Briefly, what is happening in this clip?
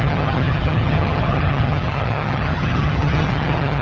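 V-22 Osprey tiltrotor's rotors and engines running, a steady low rumble.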